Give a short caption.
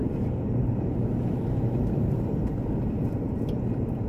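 Steady engine and road noise inside the cabin of a moving Mitsubishi Pajero, a low rumble with no sharp events.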